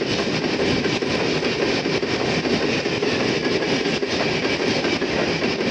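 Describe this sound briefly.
Empty iron-ore wagons of a long freight train rolling past close by at speed: a steady, loud rolling noise of steel wheels on rail that holds unbroken throughout.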